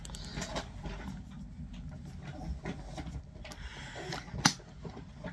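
Small clicks and light rustles of a lip-gloss box and tube being handled and opened, with one sharp click about four and a half seconds in, over a faint low hum.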